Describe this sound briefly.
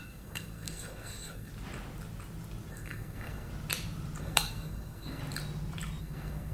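Close-miked chewing and biting of Indian fried bread and chickpea curry.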